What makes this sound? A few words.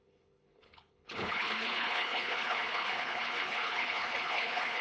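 blender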